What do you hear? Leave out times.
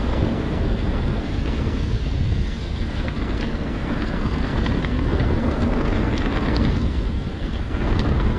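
Mountain bike riding a trail: a steady rush of wind on the microphone and rumble from the bike, with many small clicks and rattles throughout.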